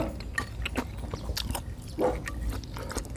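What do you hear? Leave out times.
Close-up eating sounds of a man chewing and slurping spoonfuls of pig's-blood salad with cooked offal. There are many small wet mouth clicks.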